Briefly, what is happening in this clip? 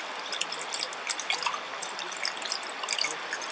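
Water trickling and dripping steadily, with many small drips and splashes.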